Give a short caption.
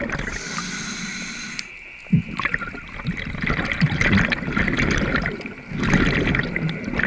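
Underwater water noise.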